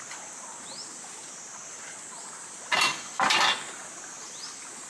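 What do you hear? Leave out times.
Insects shrilling steadily in the forest.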